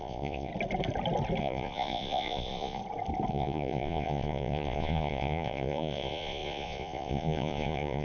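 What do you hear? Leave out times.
Scuba diver's regulator breathing underwater.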